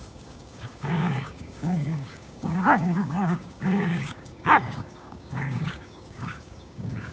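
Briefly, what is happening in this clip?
Dogs play-fighting, with repeated short bouts of growling and grumbling.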